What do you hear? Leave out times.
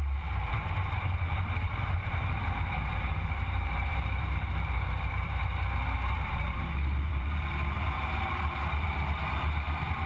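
Sandrail's engine running steadily while driving, with wind and road noise.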